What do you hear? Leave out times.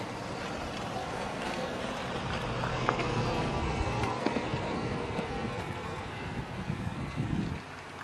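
Wind buffeting the microphone over a low, steady engine hum.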